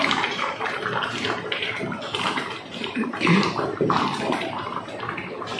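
A wooden spoon stirring a pot of simmering green peas gravy: irregular wet sloshing and bubbling.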